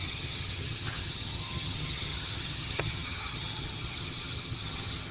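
Outdoor background: a steady high-pitched hiss that cuts off suddenly near the end, over a low steady rumble, with one faint tick about two and a half seconds in.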